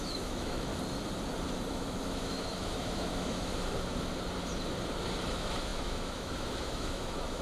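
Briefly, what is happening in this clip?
Lava fountain from a Kilauea eruptive fissure, a steady deep rumble with no letup.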